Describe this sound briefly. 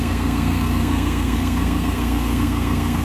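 Powertrac Euro 60 Next tractor engine running steadily while its telescopic front loader's hydraulic boom is worked.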